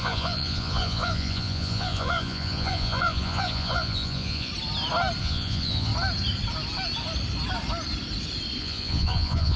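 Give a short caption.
A flock of geese honking, many short calls overlapping in quick, uneven runs that carry on throughout.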